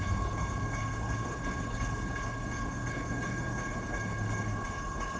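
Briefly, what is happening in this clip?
Diesel locomotives (a GP39-2 and a GP38-2) running slowly through a street grade crossing, their engines a heavy low rumble.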